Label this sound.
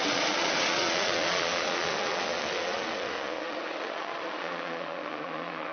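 drag racing car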